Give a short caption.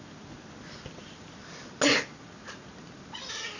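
A cat squealing, unhappy after being given ear medication: several high, strained cries.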